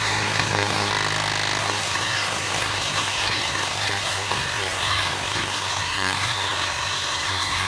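Milwaukee M12 Stubby 1/2-inch cordless impact wrench hammering steadily as it backs a lag screw out of wood, running on a 2 Ah battery. It stops abruptly at the very end.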